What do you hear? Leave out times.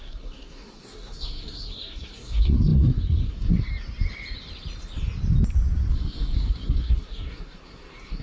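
Birds chirping on and off, over irregular low rumbles of wind gusting on the microphone.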